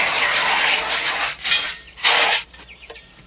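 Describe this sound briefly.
Firefighter's hose nozzle spraying onto a burnt-out bulldozer to put out the fire.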